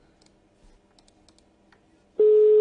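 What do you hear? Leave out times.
Telephone ringback tone.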